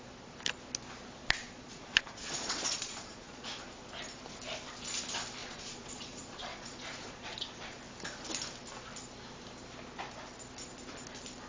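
A Basenji and a Cavalier King Charles spaniel playing on a tile floor. A few sharp clicks of claws on the tile come first, then bouts of scrabbling and scuffling from about two and a half seconds in.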